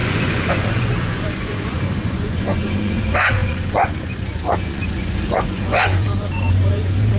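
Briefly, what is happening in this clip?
Cheetah cubs hissing and snarling at a black-backed jackal that is trying to get at their gazelle kill.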